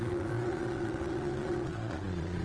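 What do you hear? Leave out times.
Chevy C10 truck's small-block Chevy V8 engine running under acceleration on the road.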